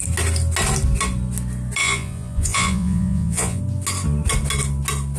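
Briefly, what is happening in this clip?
Metal spatula scraping and clinking again and again against a stainless steel frying pan, stirring whole dried red chillies and spices as they fry in hot ghee, with a faint sizzle underneath.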